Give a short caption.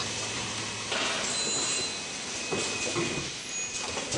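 Automatic cup-mask production machine running.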